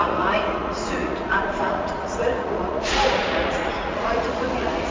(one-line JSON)
{"title": "Frankfurt (Main) Hauptbahnhof, Gleis - 27. März 2020 Gleis 10 11", "date": "2020-03-27 12:34:00", "description": "A train is arriving. But not very many people are leaving the train. An anouncement just stops without telling when the train to Neuwied is leaving, kind of significant for the situation. Perhaps there is no 'Abfahrt'... Later the sound for the anouncement is repeted twice, to reassure the listeners? The microphone walks back to the platform that connects all platforms. It is a little bit more busy. A lot of anouncements for other trains are made. There are a lot of suitcases, but different from the days before Corona you can count them. Another train is arriving. Some people are leaving, again a lot of trolleys. Some passengers are arguing. An anouncement anounces a train to Darmstadt, on the other track a train to Berlin is anounced by text, but the text vanishes and the train to Berlin on track 12 becomes the train to Darmstadt formerly on track 13. Nearly nobody is boarding. At least the train from Wächtersback is arriving.", "latitude": "50.11", "longitude": "8.66", "altitude": "108", "timezone": "Europe/Berlin"}